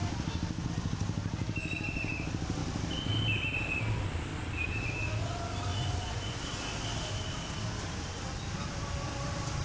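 Motorbike engine running at low speed in slow, jammed street traffic, with other motorbikes and cars close around. A few short high-pitched tones sound in the middle.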